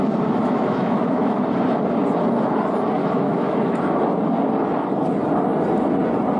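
Dassault-Dornier Alpha Jet's twin Larzac turbofans, a steady loud jet noise as the aircraft manoeuvres overhead.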